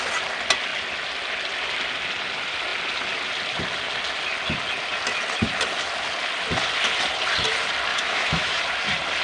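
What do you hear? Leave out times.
Onion and ground-spice paste frying in oil in an iron karai, a steady sizzle, being fried down.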